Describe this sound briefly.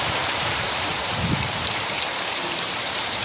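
Heavy rain pouring steadily onto wet bare ground, an even hiss with occasional sharp ticks.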